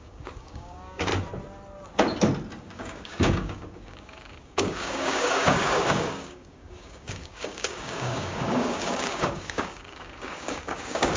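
Pickup truck's camper-shell rear hatch being unlatched and lifted, with a brief squeak and a few clicks, and the tailgate dropping open with a heavy thump. Then a large cardboard box scrapes as it is dragged out across the truck bed and lifted out.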